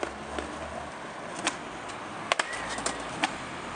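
Skateboard wheels rolling over paving stones with a low rumble, clicking sharply several times, the last click near the end being the tail snapping down as the skater pops an ollie off the top of a ten-stair set.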